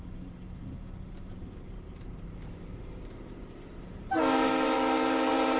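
Truck diesel engine and road noise as a low rumble, then about four seconds in a truck-mounted Leslie Supertyfon S3L three-chime train air horn starts blowing, a loud steady chord held to the end.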